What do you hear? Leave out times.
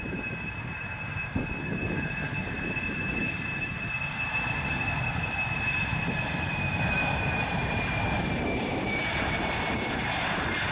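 Airbus A318's twin CFM56 turbofan engines at takeoff thrust during the takeoff roll.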